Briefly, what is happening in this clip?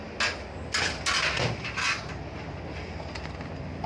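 A thin metal screen-door track strip being handled and set against a metal door frame.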